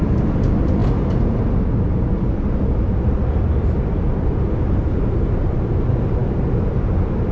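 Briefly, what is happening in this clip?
CTA Yellow Line rapid-transit train (5000-series cars) running on the line, heard from inside the car at the front window: a steady rumble of motors and wheels on rail.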